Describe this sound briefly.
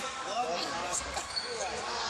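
Futsal ball kicked and bouncing on a hardwood sports-hall floor during play, with players' and spectators' voices and calls echoing in the hall.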